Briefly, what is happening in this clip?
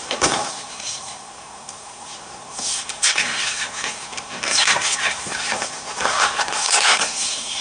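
Paper and packaging handled by hand.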